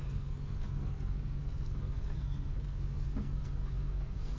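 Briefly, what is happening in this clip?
Steady low engine and road rumble of a Toyota Hilux pickup driving downhill, heard from inside the cab.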